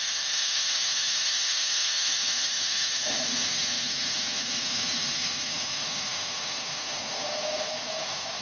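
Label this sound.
milling machine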